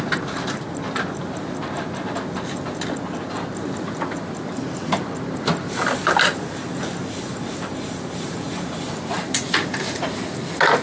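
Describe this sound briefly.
Waltham 18-size 15-jewel pocket watch movement ticking steadily, with a few louder knocks as the movement is handled on the bench.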